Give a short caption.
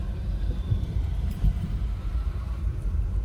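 Steady low rumble of a moving vehicle on an unpaved dirt road, amid motorcycle and car traffic, with faint engine notes from the nearby motorcycles.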